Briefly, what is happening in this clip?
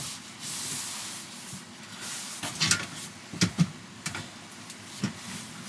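Irregular rustling, knocks and clicks of things being moved and handled.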